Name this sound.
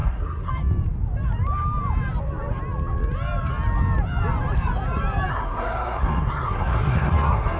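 shouting voices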